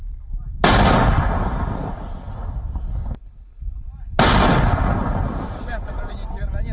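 Artillery gun firing twice, about three and a half seconds apart. Each shot is a sharp blast followed by a long rumbling echo that dies away over a couple of seconds.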